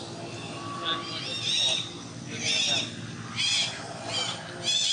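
A baby macaque's high-pitched cries: short calls repeated about once a second, each rising and falling in pitch.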